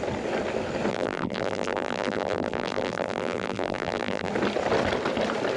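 Mountain bike rolling over a rough trail: tyre noise with a dense run of small rattles and knocks from the bike.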